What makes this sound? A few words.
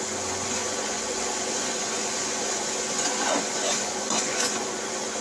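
spatula stirring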